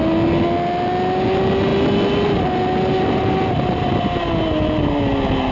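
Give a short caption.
Aprilia RSV4's V4 engine heard onboard at racing speed, its revs rising and falling as it accelerates and slows for corners.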